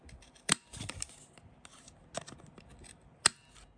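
Hand-held corner rounder punch snapping through cardstock, rounding the corners of printed cards: two sharp snaps about three seconds apart, with a lighter click and paper rustling between.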